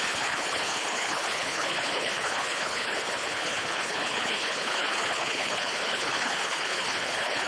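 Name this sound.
rain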